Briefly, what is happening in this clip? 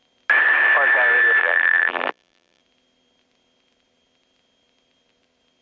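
A brief aviation radio transmission in the headset.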